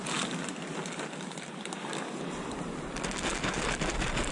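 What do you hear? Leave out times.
Wind and sea waves, with gusts buffeting the microphone.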